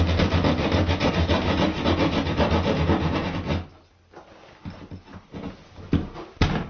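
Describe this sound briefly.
Small hand saw rasping and scraping at the edges of a hole in an old plaster wall, cutting it square. A steady run of quick strokes comes first.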